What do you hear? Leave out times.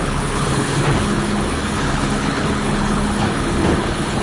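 Steady factory machinery drone with a low hum and a faint high whine, broken by a few sharp clicks or knocks.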